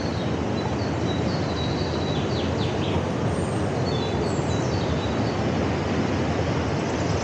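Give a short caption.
Steady rush of river water pouring over a low mill dam and through rocky rapids. A bird chirps in quick runs of notes above it a few times.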